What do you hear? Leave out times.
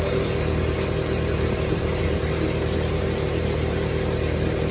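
Steady low mechanical hum of running aquarium pump and filtration equipment, with a few held tones and no change throughout.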